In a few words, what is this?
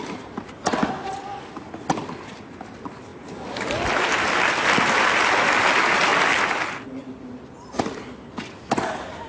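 applause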